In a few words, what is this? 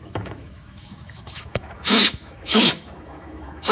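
air puffs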